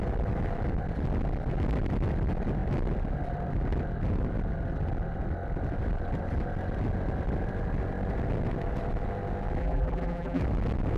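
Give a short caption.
Sym Wolf 150's single-cylinder engine running under way, with heavy wind rush on the microphone.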